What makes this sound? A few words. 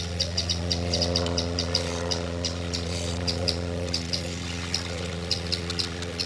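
fishing reel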